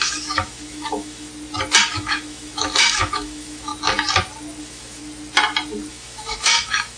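Kitchen knife cutting an onion into large pieces, the blade knocking down through it about a dozen times at an uneven pace.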